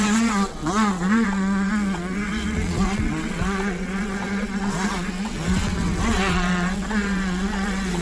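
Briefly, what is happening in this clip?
Several 65cc two-stroke motocross bikes revving hard on the throttle and riding past. Their engine notes rise and fall over and over as they accelerate, shift and back off.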